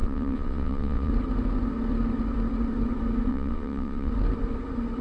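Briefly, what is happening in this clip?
Wind rumble on the microphone and tyre noise on asphalt from a bicycle descending a paved road at speed, steady throughout, with a few faint clicks.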